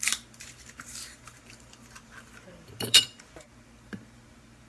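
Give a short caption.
Ice cubes and lemon slices going into a glass mason jar: scattered clinks and knocks.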